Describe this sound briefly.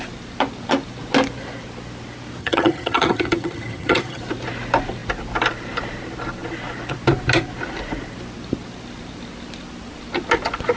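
Irregular small clicks and taps of metal and plastic sewing machine parts being handled and fitted: a screwdriver at the needle clamp and the presser foot going on. A faint steady low hum runs underneath.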